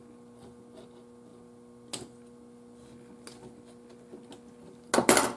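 Hands working capacitor leads and wiring inside a tube radio chassis: a few light clicks, then a louder crackling snap-and-rustle a little after five seconds in, over a steady electrical hum.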